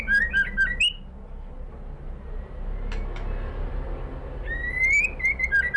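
Female white-rumped shama calling in two phrases, one at the start and one about four and a half seconds in. Each is a rising whistle followed by a quick run of sharp, clipped notes.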